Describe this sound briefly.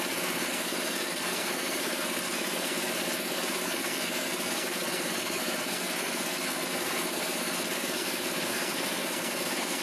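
Homemade table-mounted circular sawmill saw running steadily with a constant machine hum.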